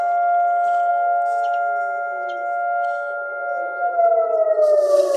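Civil-defence air-raid siren sounding a steady chord of several tones, then winding down in pitch from about three and a half seconds in. It is an attack warning, which the speaker takes for an attack from Gaza.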